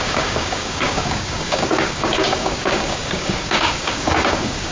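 A series of irregular clicks and knocks as a Fakir drip coffee maker is handled and set down on a kitchen countertop, its plastic body and glass carafe knocking lightly; the loudest knocks come a little past halfway.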